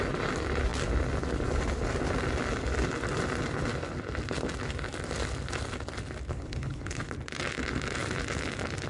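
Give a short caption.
Molten bronze in a crucible furnace crackling and spitting as zinc reacts violently with the liquid copper: a dense, continuous crackle of small pops.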